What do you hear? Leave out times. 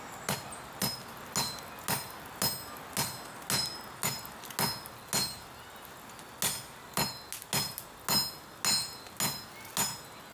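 Hand hammer forging red-hot coil-spring steel on a steel block anvil, each blow ringing.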